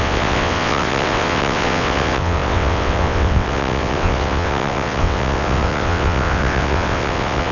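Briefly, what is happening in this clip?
Fast-flowing floodwater rushing steadily, with low gusts of wind buffeting the microphone now and then.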